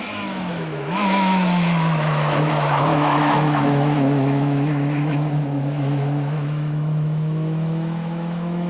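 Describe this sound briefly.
Renault Clio race car's engine, its note dipping and jumping a few times as the driver brakes and changes down for a tight bend.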